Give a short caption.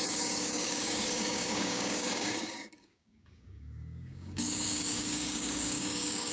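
Work Sharp Ken Onion Edition belt sharpener running with a knife blade held to its coarse belt, grinding a new edge.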